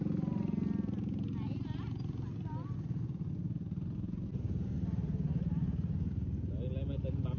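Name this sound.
motorbike traffic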